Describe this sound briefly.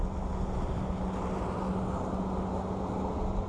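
Boat's outboard motor running at speed: a steady engine hum under the rush of wind and water from the hull and wake.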